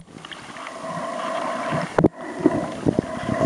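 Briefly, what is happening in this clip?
Muffled underwater sound through a waterproof camera housing: water rushing and sloshing, with a steady hum that comes and goes. Sharp knocks and brief cut-outs recur throughout.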